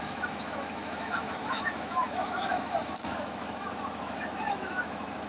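Scattered distant voices and shouts from a large crowd over a vehicle engine idling steadily close by.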